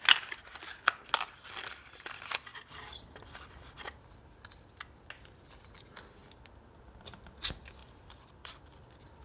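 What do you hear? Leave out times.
Leatherwork handling sounds on a marble tabletop: scattered small clicks and taps of hand tools and strap parts.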